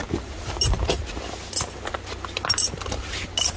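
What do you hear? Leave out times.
Footsteps of a hiker walking on a snowy trail and stone steps.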